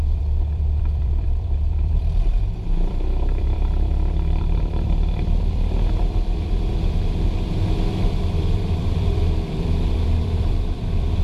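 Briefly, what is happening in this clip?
Cessna 172's piston engine and propeller running steadily, heard from inside the cockpit.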